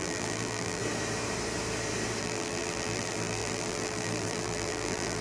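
Steady machine hum and whir of an Oxford Plasmalab 133 ICP plasma etch system running, with a low hum and faint steady higher tones underneath.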